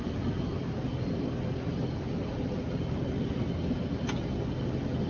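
Steady low drone of an ATR 72-600 turboprop heard from inside its passenger cabin, with a single short click about four seconds in.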